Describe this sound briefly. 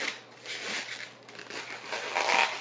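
Latex modelling balloons being twisted and rubbed between the hands, making irregular rubbing and squeaking noises one after another.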